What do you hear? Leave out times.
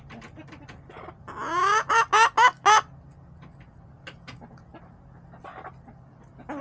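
Backyard hens clucking.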